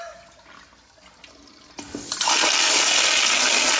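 Flushometer-valve toilet: the rush of one flush dies away, then about two seconds in a sharp click starts a new, strong flush of water through the bowl.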